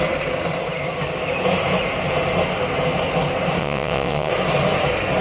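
Electric countertop blender running steadily, its motor humming as it churns cold water and jaggery in the jar.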